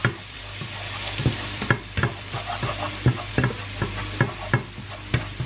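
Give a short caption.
Eggs sizzling in hot oil in a nonstick wok while a wooden spatula stirs and scrapes them, with frequent sharp clicks of the spatula against the pan.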